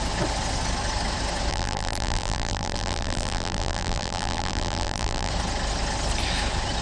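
Safari vehicle's engine idling, a steady low hum, heard from on board.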